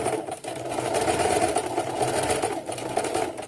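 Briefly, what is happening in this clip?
Electric household sewing machine stitching through pant fabric in two runs.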